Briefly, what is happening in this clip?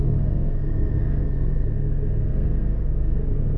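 Agusta AW119 single-turbine helicopter running at full rotor speed, heard from the cockpit with the doors open.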